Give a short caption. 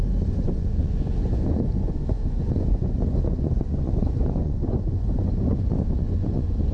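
BMW F 800 GS Adventure's parallel-twin engine running steadily while riding on a dirt road, with heavy wind buffeting on the microphone and scattered knocks from the tyres and suspension over the rough surface.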